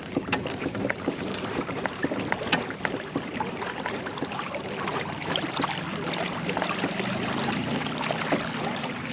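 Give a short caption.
Water lapping and splashing along the hull of a Hobie Pro Angler 14 pedal-drive fishing kayak moving across a lake, a steady wash broken by many small splashes.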